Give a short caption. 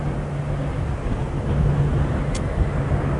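Two four-engined Avro Lancaster bombers flying past in formation.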